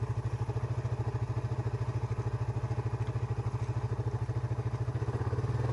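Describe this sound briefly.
Yamaha Grizzly 700 ATV's single-cylinder four-stroke engine running at low speed with a rapid pulsing beat.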